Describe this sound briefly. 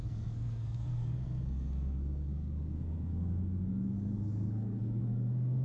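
Straight-piped Dodge Challenger R/T's V8 exhaust heard from inside the cabin as the manual car is driven.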